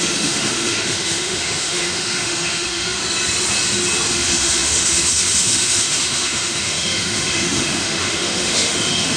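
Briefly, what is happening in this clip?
Freight cars of a mixed freight train rolling past close by: a steady rumble and clatter of wheels on the rails, with high-pitched wheel squeal.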